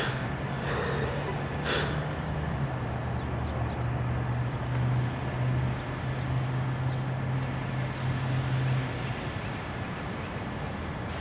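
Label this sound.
traffic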